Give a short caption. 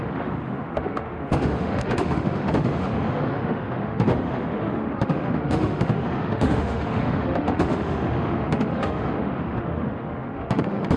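Fireworks display: aerial shells bursting in quick succession, many sharp bangs close together over a continuous din.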